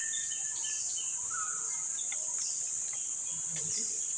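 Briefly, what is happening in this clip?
A steady high-pitched insect drone under scattered bird chirps.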